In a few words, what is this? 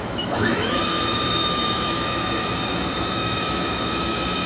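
CNC spindle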